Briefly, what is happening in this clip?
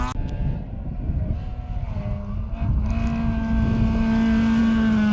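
Rally car engines at high revs on a gravel stage.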